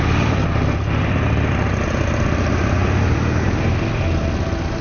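Two Triumph motorcycles pulling away and riding off, their engines running with a deep, steady note that eases a little near the end.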